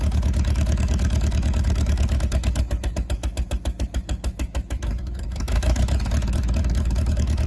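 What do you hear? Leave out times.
International Harvester TD-9 crawler dozer's engine running while the machine stands still.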